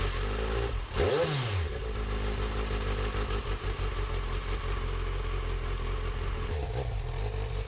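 Kawasaki Z1000SX inline-four engine idling loudly through aftermarket Toce three-port exhausts, with one quick throttle blip about a second in and a smaller blip near the end.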